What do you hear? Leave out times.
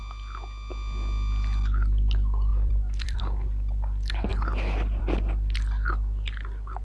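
Close-miked chewing and crunching of edible clay: scattered small crackles and crunches.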